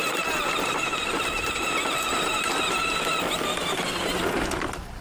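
A child's ride-on toy ATV rolling across asphalt, its small electric motor giving a steady whine that stops about three seconds in.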